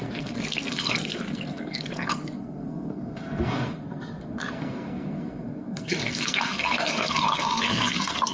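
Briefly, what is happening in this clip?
Liquid poured through a metal funnel into a glass mason jar, trickling and splashing. It comes in two spells.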